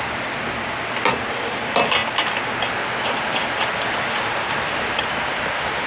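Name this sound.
parts handling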